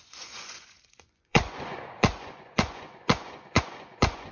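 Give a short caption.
Taurus GX4 9mm pistol firing Hornady Critical Defense hollow-point rounds.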